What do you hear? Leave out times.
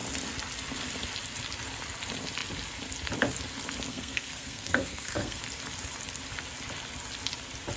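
Desi ghee sizzling steadily in a frying pan as cumin seeds and whole round chillies fry for a tadka (tempering), with a few short sharp clicks scattered through it.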